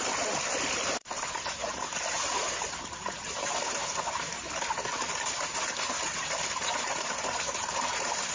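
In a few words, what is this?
fish splashing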